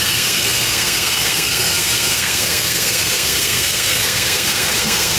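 Kitchen faucet running water into a saucepan, a steady hiss that cuts off suddenly as the tap is turned off at the very end.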